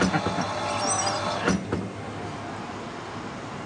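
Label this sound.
recorded voice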